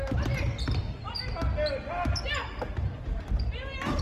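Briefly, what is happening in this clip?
Basketball dribbled on a hardwood gym floor during play, with repeated thumps, under the calls and shouts of players and spectators echoing in a large gym.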